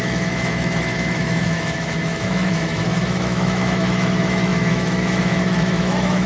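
Multi-ply fabric CNC cutting machine running, its knife head cutting through a stack of fabric layers held under plastic film: a steady, loud mechanical hum with a few constant higher tones, the low hum dipping briefly about two and a half seconds in.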